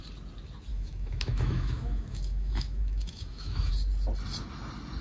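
A few faint, sharp metallic clicks and light rustling from an Opinel No. 8 mushroom knife being handled at its steel locking collar and wooden handle.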